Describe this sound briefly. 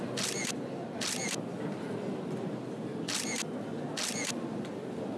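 Camera shutter firing in quick double clicks.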